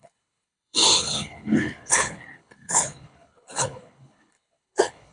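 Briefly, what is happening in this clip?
Noodles being slurped off chopsticks in a string of short, sharp slurps.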